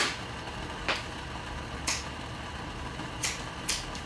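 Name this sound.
lighter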